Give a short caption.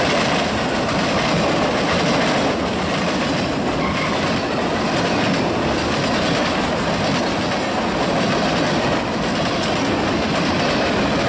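CSX freight train of boxcars, coil cars and covered hoppers rolling past at close range: a steady rumble and clatter of steel wheels on the rails.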